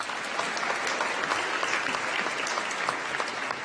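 Audience applauding: a steady clapping of many hands.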